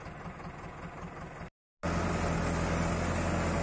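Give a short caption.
An engine running steadily with an even pulse.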